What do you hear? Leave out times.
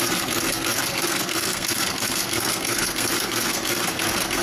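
Landis outsole stitching machine running steadily, its needle and awl mechanism clattering in a fast even rhythm as it stitches through a boot's sole.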